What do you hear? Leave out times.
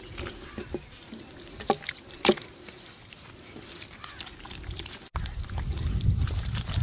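Hands rubbing salt and spice paste into raw chicken on a wooden board: soft wet squelches and scattered light taps.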